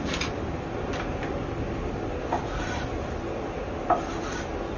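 Knife slicing through thin raw chicken breasts into portions: faint scraping with a few light taps.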